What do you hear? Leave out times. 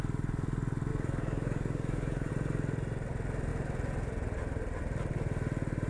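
Motorcycle engine running steadily under way, a loud, deep, rapidly pulsing exhaust note that holds even throughout.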